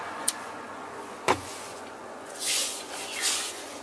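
Upholstered bench cushions being pulled off and moved by hand: a small click, then a soft thump about one and a half seconds in, followed by two brief swishes of fabric.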